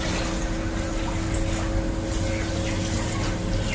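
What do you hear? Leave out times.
Tap water running into a steel sink as a plucked chicken is rinsed under the stream, over a steady low hum.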